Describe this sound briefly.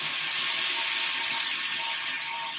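Countertop jug blender running steadily while blending an already liquid raw vegetable gazpacho to mix in added salt and pepper.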